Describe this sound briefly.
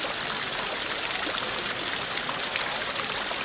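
Water from the spouts of the marble Fontana del Pantheon splashing into its basin, a steady, unbroken splashing and trickling.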